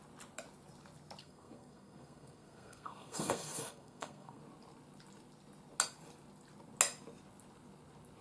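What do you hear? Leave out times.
Spoon tapping and scraping against a bowl of curry rice while eating: a dozen or so scattered light clinks and clicks.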